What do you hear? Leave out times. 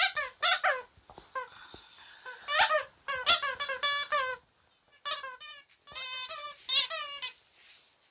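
Plush squeaky dog toy squeaking over and over as a cocker spaniel puppy chews it, in quick runs of squeaks with short pauses between.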